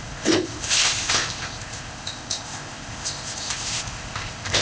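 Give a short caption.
A calligraphy pen scratching and tapping on heavy paper in a series of short strokes.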